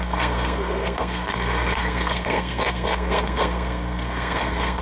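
Ink pad being rubbed and dabbed along paper edges: faint, irregular scratchy strokes and small taps, with one sharper tap about a second in.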